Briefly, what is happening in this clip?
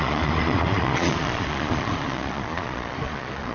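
Electric trams running past on the tramway, a modern Flexity 2 and a Centenary car, their wheels clattering on the rails.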